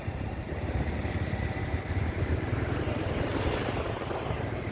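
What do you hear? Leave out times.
Moving vehicle: a steady low engine and road drone with wind rushing over the microphone.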